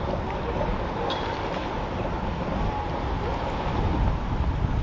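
Wind buffeting the microphone: an irregular low rumble over steady outdoor background noise, with a faint steady hum.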